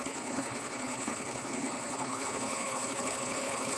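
Serger (overlock sewing machine) running steadily at speed, its needles and knife stitching and trimming flannel fabric as it is fed through.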